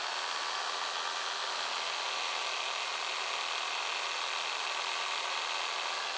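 Reciprocating saw running and cutting through white PVC pipe, a steady buzzing saw noise; near the end the motor winds down, its pitch falling.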